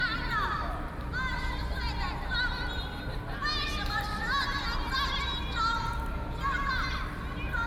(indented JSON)
{
  "title": "Xinyi Road - A noncommissioned officer's death",
  "date": "2013-08-03 20:32:00",
  "description": "Protest against the government, A noncommissioned officer's death, Turned out to be a very busy road traffic, Sony PCM D50 + Soundman OKM II",
  "latitude": "25.04",
  "longitude": "121.52",
  "altitude": "34",
  "timezone": "Asia/Taipei"
}